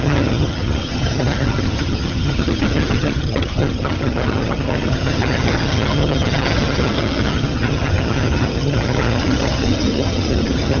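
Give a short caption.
Yeti SB140 mountain bike riding fast downhill over a dirt and rock trail: steady rolling and rattling from tyres, frame and drivetrain, with wind on the microphone.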